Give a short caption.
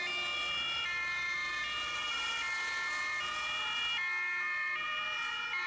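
Several German two-tone emergency sirens (Martinshorn) sound at once, out of step and at different pitches, from a passing convoy of Red Cross ambulances and trucks. Engine noise and tyre hiss on the wet road swell as vehicles pass close by.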